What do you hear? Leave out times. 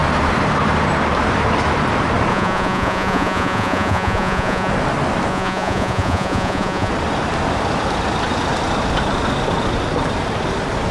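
City street traffic noise, with a motor vehicle's engine passing close.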